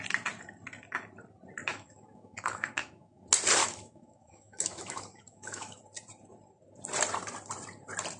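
Water-filled latex balloons pricked with a pin and bursting with a splash of water, the loudest about three and a half seconds in and again about seven seconds in. Between the bursts come short rubbing and squelching noises of wet balloons being handled.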